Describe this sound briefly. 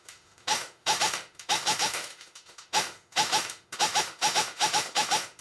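ASG CZ Scorpion EVO 3 A1 electric airsoft gun firing.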